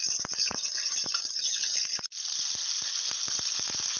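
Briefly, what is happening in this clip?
Marinated pork steaks frying in hot vegetable oil: a loud, steady sizzle with crackling pops.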